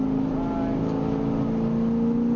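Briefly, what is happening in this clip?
V8 Supercar's V8 engine heard from inside the cockpit, pulling steadily under acceleration in one gear, its note rising slowly as the car gains speed.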